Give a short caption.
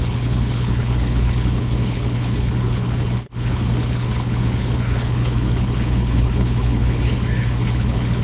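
A steady low hum with an even hiss over it, broken by three brief dropouts where clips are joined.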